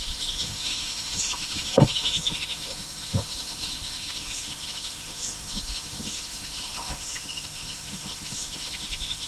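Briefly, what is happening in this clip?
Steady high-pitched outdoor drone of insects with faint bird chirps, over light clicks and taps from a cord being tied onto a wooden stick.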